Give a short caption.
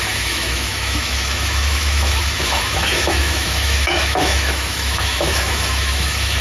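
Beef stew meat with peppers and curry powder sizzling in a pot while a wooden spoon stirs it, with scattered knocks of the spoon against the pot.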